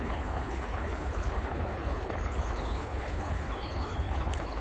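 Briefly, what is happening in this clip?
Steady outdoor garden ambience: a low rumble and even hiss.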